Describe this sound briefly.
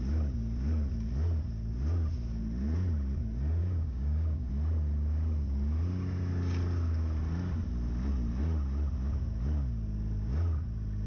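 Snowmobile engine running under way, its pitch rising and falling again and again with the throttle.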